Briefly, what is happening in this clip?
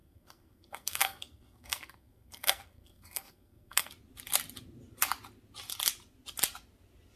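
Crisp baked phyllo pastry of pumpkin-filled pie triangles crackling as fingertips press on its flaky layers: a dozen or so faint, sharp crunches, the pastry's crispness heard.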